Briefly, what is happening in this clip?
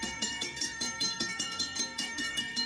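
Railroad grade-crossing warning bell ringing in rapid, evenly repeated strokes, warning of an approaching train.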